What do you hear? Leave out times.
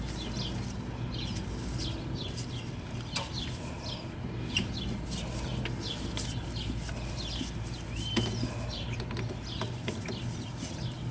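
Scattered clicks, taps and rustling as gloved hands fit a coolant hose back onto a heat transfer valve and tighten its hose clamps with a screwdriver, over a steady low hum.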